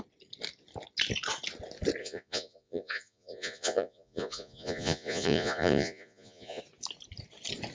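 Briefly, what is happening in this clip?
Close-miked eating of spicy seafood-boil king crab legs: irregular chewing, wet squishing and crackling of crab shell. Now and then a clink against a glass bowl.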